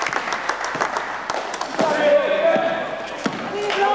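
A basketball bouncing on an indoor court floor in a series of sharp knocks as it is dribbled, with players' voices shouting from about two seconds in.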